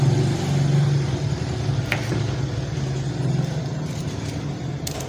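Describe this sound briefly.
A steady low motor hum, like a nearby engine running, with two faint knife clicks as carrots are cut on a plastic cutting board.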